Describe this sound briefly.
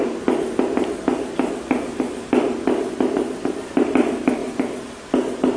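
Marker pen writing numbers on a whiteboard.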